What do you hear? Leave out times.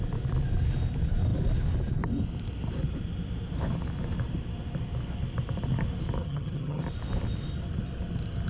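Wind rumbling on the microphone, steady and low.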